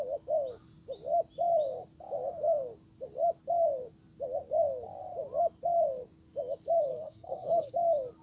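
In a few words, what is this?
dove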